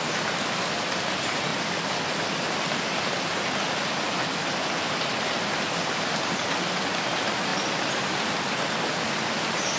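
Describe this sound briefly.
Steady rain falling, an even hiss that holds the same level throughout, with a few faint high ticks of single drops.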